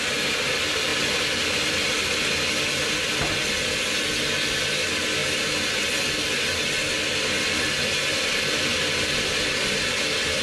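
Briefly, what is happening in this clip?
Steam hissing steadily from the Mount Washington Cog Railway steam locomotive Waumbek No. 9 as it stands, with no exhaust beat.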